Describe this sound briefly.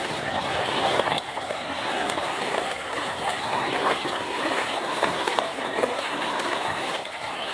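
Water gushing out of a split in a tree trunk and splashing onto the rocks below.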